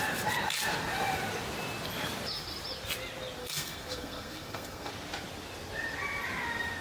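A few sharp, crisp cuts as a potato is pared against the curved iron blade of a boti, the loudest about half a second in and another about three and a half seconds in. Birds chirp in the background, with one longer call near the end.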